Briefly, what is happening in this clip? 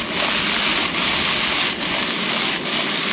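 Diced potatoes sizzling in a frying pan on a two-burner camp stove, with small clicks and scrapes.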